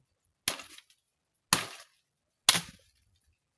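Three chopping blows of a hand blade into a tree branch, about one a second, each a sharp crack with a short fading tail.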